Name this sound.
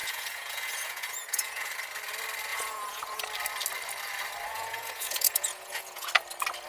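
hand tools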